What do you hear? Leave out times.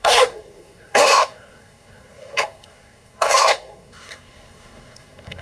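Metal ladle clanking against a large iron cooking pan while an egg stir-fry is tossed.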